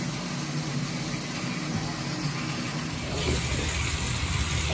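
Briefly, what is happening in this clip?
Bathroom sink faucet running, water streaming into the basin.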